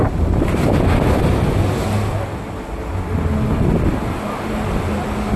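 Waves breaking and washing over the boulders of a rocky seawall, with the loudest surge about half a second in. Wind buffets the microphone, and there is a steady low engine hum from passing traffic.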